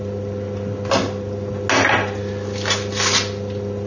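A kitchen knife laid down against a glass mixing bowl: one sharp clink about two seconds in, with a few softer knocks of handling around it, over a steady electrical hum.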